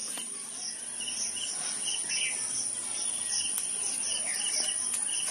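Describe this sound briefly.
Insects calling.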